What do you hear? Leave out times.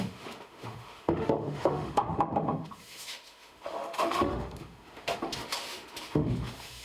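Knocks, scrapes and rustling from stones, gravel and wood scraps being moved about by hand on a dirt-and-gravel floor, mixed with footsteps. There are several louder spells of scraping.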